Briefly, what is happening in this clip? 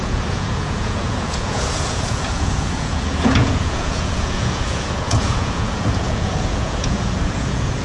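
Steady road-traffic rumble.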